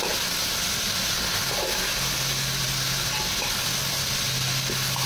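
Raw jackfruit pieces frying in a metal pot with a steady sizzle, while a steel spoon stirs them, scraping and knocking against the pot four times.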